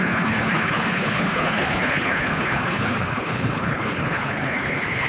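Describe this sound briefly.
Rolls-Royce Trent 700 jet engines of an Airbus A330-300 running as it rolls out and taxis after landing, a steady rushing noise.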